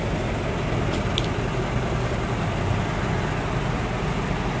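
Truck engine idling, a steady low hum, with a couple of faint clicks, about one and a half seconds in and near the end.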